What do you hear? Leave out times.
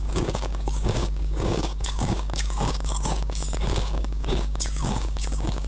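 Close-up biting and chewing of a molded block of frozen honey ice: irregular crunches and cracks as pieces break off and are chewed, over a steady low hum.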